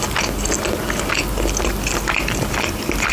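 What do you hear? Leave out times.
A person chewing a bite of a meat-filled blin (rolled Russian crepe).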